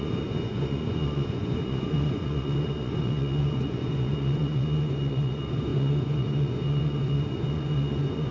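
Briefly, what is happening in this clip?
Cabin noise of an ATR turboprop airliner on descent approach.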